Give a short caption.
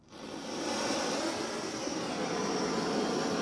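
A few light clicks and knocks.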